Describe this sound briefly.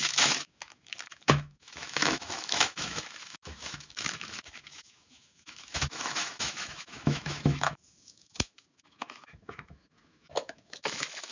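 Grey plastic mailer bags being torn open and crumpled by hand: irregular crinkling and ripping of thin plastic, in spells broken by short pauses.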